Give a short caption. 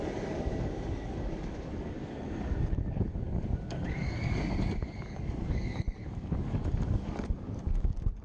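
A suspended looping roller coaster train in motion, heard from a rider's seat.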